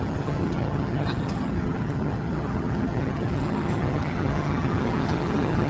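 City street ambience: a steady low rumble of traffic, with a few faint clicks.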